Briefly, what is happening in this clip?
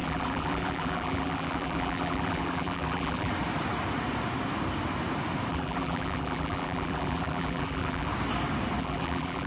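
Tunnel car wash dryer blowers running: a loud, steady rush of air with a constant whine.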